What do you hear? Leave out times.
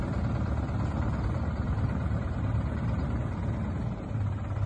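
Heavy Ford L-series truck engine running steadily at low speed while the truck manoeuvres, its note shifting slightly a couple of times.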